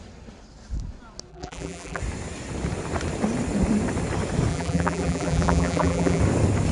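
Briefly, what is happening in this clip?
A mountain bike rides past on a dirt trail with a brief burst of tyre noise.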